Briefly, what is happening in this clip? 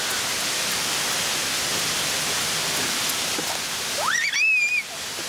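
Steady rushing background noise throughout.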